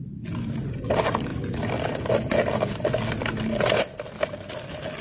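Thin plastic sheet crinkling and rustling as hands untie it and pull it off the mouth of a jar, a dense crackle that starts about half a second in and drops off sharply about four seconds in.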